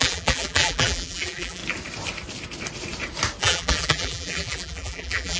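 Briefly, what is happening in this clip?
Latex-gloved hands squeezing and patting soft chicken-and-lentil kebab mixture into patties.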